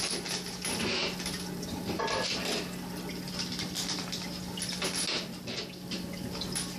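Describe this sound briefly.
Small metal Meccano parts (nuts, bolts and pieces) clinking and rattling as they are handled in a clear plastic bag and dropped into a plastic parts tray, with the bag crinkling. It comes in irregular bursts over a steady low hum.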